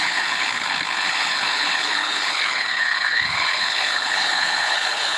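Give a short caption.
Corded electric chainsaw running and cutting through a log: a high motor whine that dips in pitch as the chain bites into the wood and rises again as it eases.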